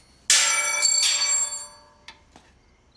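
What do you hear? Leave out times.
A bell rings.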